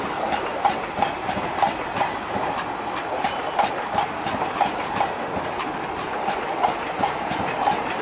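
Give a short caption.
Diesel locomotive engine humming as it approaches.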